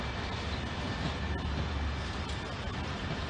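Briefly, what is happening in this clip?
Freight train wagons rolling past close by: a steady rumble of steel wheels on the rails, with occasional clicks.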